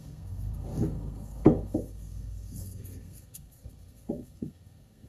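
Braided rope being handled and rubbed as it is looped over a wooden table, with a few soft knocks, the loudest about one and a half seconds in and two more past the four-second mark.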